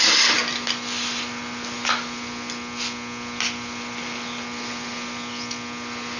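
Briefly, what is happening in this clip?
Steel chisel back being rubbed in rapid back-and-forth strokes on a wet extra-coarse DMT diamond plate, a gritty scraping as the hollow spot is ground flat.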